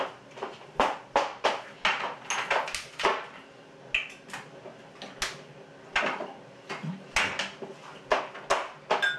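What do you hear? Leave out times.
Busy kitchen clatter: bottles, glasses and utensils being picked up, knocked together and set down on a worktop in quick, uneven knocks.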